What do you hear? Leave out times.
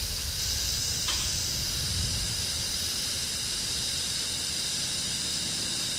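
Argon gas hissing steadily out of a TIG torch run without a gas lens.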